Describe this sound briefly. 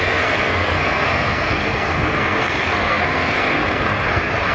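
Propeller aircraft engines running loudly, with a steady low drone.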